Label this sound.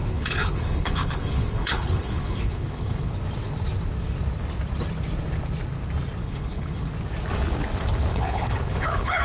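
rooster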